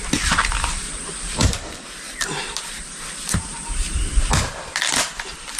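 Wood being chopped: a string of irregular sharp cracking strikes, the loudest in the second half.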